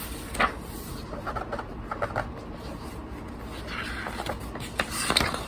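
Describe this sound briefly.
Pages of a hardcover children's picture storybook turned one after another by hand: paper rustling and flapping, with sharp snaps as pages flip over and land, at an uneven pace with short pauses.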